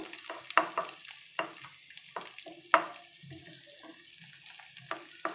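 Cashews and raisins frying in ghee with a faint sizzle, while a wooden spatula stirs them around a nonstick pan in irregular scrapes and taps, the loudest about two and a half seconds in.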